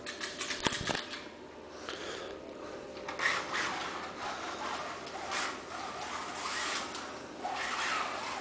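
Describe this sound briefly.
Slot car running along a rally slot track: its small electric motor whines, rising and falling with the throttle, while the guide and tyres scrape over the rough painted track surface. A steady high beep.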